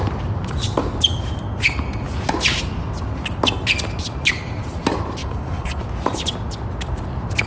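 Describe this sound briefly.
Tennis rally on a hard court.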